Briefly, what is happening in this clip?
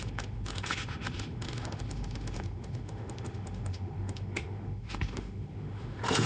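Packaging being handled and opened: irregular tearing, crinkling and scraping with a few sharp knocks, over a steady low hum.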